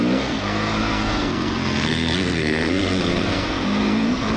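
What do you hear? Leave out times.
Dirt bike engines revving, their pitch rising and falling over and over as the bikes accelerate and shift, with more than one engine often heard at once.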